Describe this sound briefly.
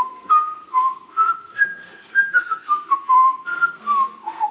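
A person whistling a tune of short notes that step up and down.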